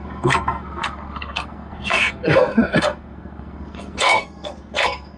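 Cant hook levering a log over on a steel sawmill bed: a series of knocks, scrapes and creaks as the hook bites and the log shifts, ending in a heavy thump as the log rolls onto the bed near the end.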